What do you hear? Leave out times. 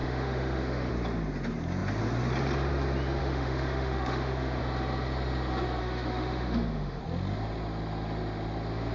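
Rural King RK24 subcompact tractor's diesel engine running steadily under work.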